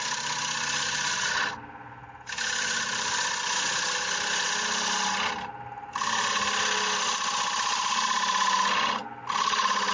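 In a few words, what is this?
wood lathe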